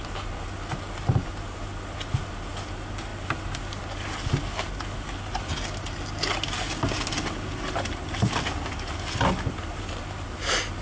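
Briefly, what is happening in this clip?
Scattered clicks and knocks from things being handled at a desk, picked up by a headset microphone over a low steady electrical hum.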